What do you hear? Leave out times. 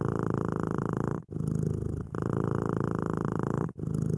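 Burmese cat purring steadily.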